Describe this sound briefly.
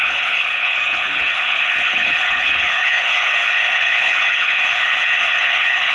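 DCC sound from model diesel locomotives, a steady engine drone with several held tones played through the locos' small on-board speakers, thin and without bass.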